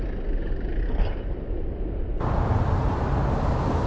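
Wind rushing over an action camera's microphone with rolling tyre and trail noise from a mountain bike being ridden: a steady, loud rumble that turns brighter about halfway through.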